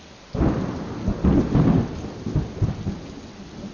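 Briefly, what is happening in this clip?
Thunderstorm: steady rain.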